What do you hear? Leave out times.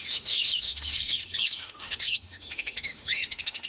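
Many caged cockatiels and budgerigars calling together: a dense, unbroken din of chirps, chatter and squawks.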